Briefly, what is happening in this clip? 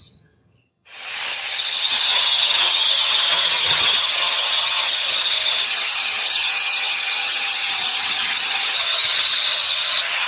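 Angle grinder with an abrasive cut-off disc cutting a steel blade blank.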